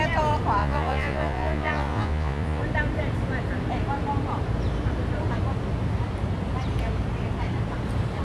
In the park, Old people, Sweep the floor
Zoom H2n MS+XY